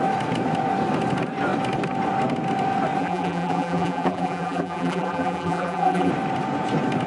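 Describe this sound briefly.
Kintetsu 1220 series electric train running at speed, heard inside the car: a steady rumble of wheels on track with a constant whine throughout and frequent small clicks and rattles.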